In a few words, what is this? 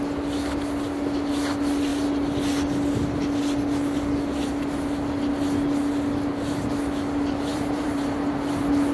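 footsteps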